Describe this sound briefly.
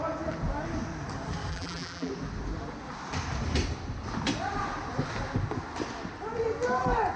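Live ice hockey play in an echoing rink: players' voices calling out, with several sharp knocks and slams from sticks, puck and boards.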